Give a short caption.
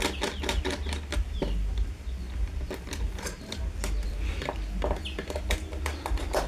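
Clicks, taps and rustles of stiff electrical wires being handled around a plastic contactor.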